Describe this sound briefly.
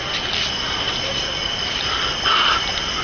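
Night insects, crickets by the sound, keeping up a steady high trill.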